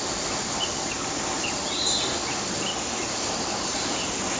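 Steady outdoor ambience: a constant high-pitched insect hiss with a few short bird chirps, one about two seconds in.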